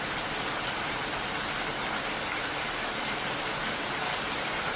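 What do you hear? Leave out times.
Steady rain falling, an even, unbroken hiss of drops with no let-up.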